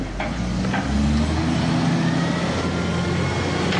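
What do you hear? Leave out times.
JCB 414S wheel loader's diesel engine working hard as it climbs and pushes grass silage up the clamp, its engine note and hydraulic whine rising and falling.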